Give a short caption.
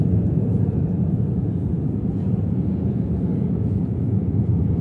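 Steady low rumble of a tram approaching through the tunnel into an underground station.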